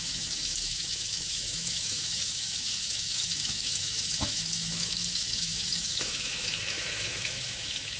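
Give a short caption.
Butter and oil sizzling in a hot frying pan.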